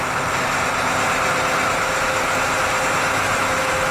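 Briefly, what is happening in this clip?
McKeen motor car No. 22 running along the track, heard from aboard.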